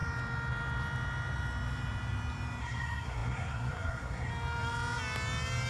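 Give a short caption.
Electric motor and pusher propeller of a 17-inch foam RC MiG-29 jet whining in flight.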